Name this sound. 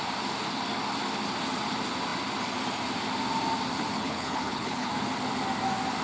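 diesel train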